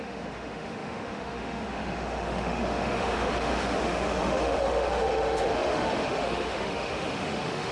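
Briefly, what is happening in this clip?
Diesel-hauled passenger train of maroon coaches running through a station.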